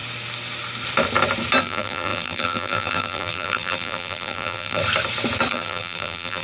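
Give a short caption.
Minced garlic and sliced onions sizzling in oil in a nonstick frying pan, stirred with a wooden spatula that scrapes and clicks against the pan. The sizzle swells louder at times and eases off in between.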